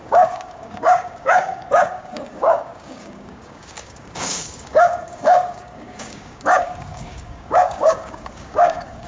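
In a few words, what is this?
dog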